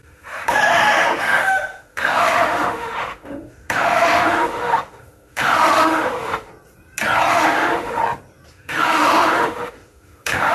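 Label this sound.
spoon scraping pan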